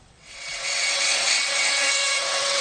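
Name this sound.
power tool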